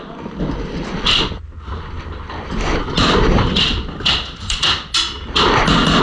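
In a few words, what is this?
knocks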